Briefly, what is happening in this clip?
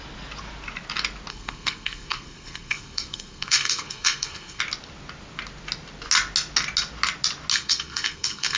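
Irregular clicks and taps of hard 3D-printed plastic clock parts and a quartz clock movement being handled and fitted.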